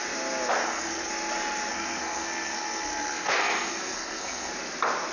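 Olive mill machinery running with a steady hum, broken by one loud knock about three and a half seconds in and smaller knocks near the start and the end.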